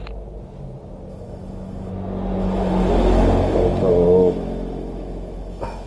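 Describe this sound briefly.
Motor vehicle engines going by: a low engine hum fades away.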